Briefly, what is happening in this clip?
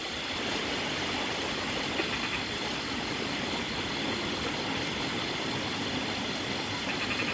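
Steady rain falling and wind blowing through coconut palms, an even rushing hiss. A few brief, faint trills break through at intervals.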